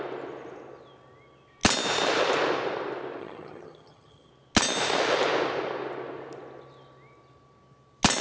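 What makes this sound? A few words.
revolver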